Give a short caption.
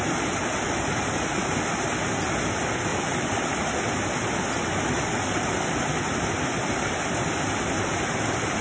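Small rocky-creek waterfall, white water pouring over and around boulders in a steady, unbroken rush.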